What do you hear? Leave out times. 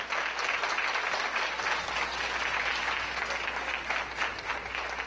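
Audience applauding.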